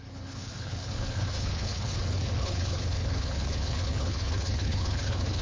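Amtrak diesel locomotive and train crossing a rail bridge: a steady, heavy engine rumble that fades in over about the first second.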